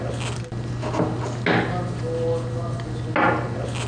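A few faint metallic clicks, two of them sharp with a brief ring after each, as a steel pick and the parts knock together while O-rings are pried off a dump valve's threaded steel plug and stuffing box.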